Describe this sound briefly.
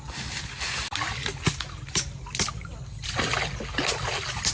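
Water splashing and pouring as containers are dipped and rinsed in a drain, with knocks from an aluminium basin and plastic bucket.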